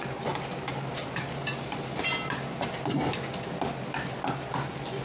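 Metal chopsticks clicking and scraping against a stainless steel bowl while tossing noodles and vegetables together: irregular sharp clinks, several a second.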